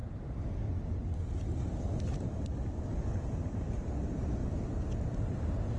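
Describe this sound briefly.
Steady, rumbling noise of wind buffeting the microphone over beach surf.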